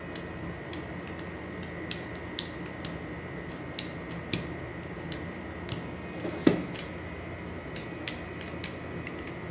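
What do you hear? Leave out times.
Small rolling pin being worked back and forth over dough on a plastic table mat: scattered faint clicks and taps.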